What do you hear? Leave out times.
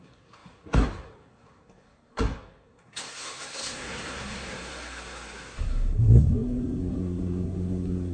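Two car doors slam shut.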